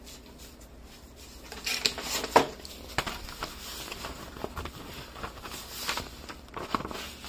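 Light handling noises: irregular soft knocks, clicks and rustling, the loudest knock about two seconds in.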